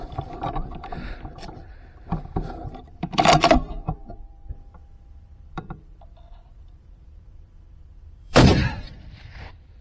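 A rifle shot about eight and a half seconds in, very loud and sharp with a short ringing tail. A little under three and a half seconds in there is a quick run of two or three loud cracks.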